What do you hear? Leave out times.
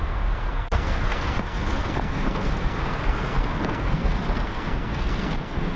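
Storm wind buffeting a backpacking tent, the nylon walls flapping and rain hitting the fly, with heavy wind rumble on the microphone.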